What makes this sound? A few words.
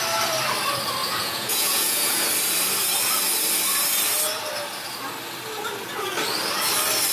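wooden mallet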